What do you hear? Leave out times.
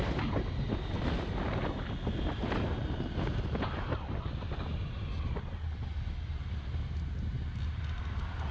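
Wind buffeting the microphone of a moving motorcycle over the steady low drone of its engine at town speed.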